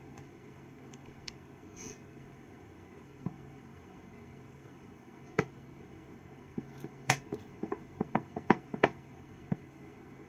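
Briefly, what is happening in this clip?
A flock shaker being shaken and tapped over freshly glued model terrain.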